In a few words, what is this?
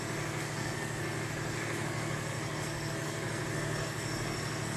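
engine room machinery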